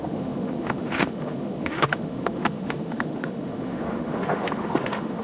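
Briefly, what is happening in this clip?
Military rifle being unloaded by hand on the ground: a run of short metallic clicks and clacks as the magazine comes off and the action is worked, over steady wind noise.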